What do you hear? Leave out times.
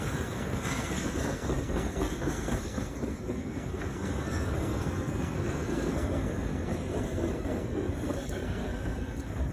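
CSX freight train's covered hoppers and tank cars rolling past close by: a steady, loud rumble.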